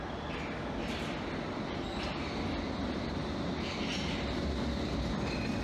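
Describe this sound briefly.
London Underground S-stock train running through the station with a steady rumble of wheels on rail.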